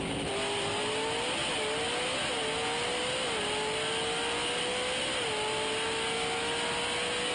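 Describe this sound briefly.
AMC Gremlin drag car's engine, heard from inside the cockpit, idling at the starting line.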